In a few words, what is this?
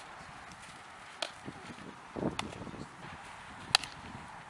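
softball glove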